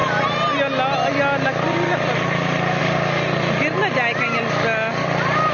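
Many children's voices, shouting and squealing excitedly, over a steady low motor hum. A few high squeals stand out about three and a half to four and a half seconds in.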